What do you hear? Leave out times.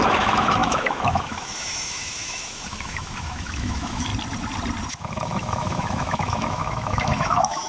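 Scuba diver breathing through a regulator underwater: a hiss on each inhale.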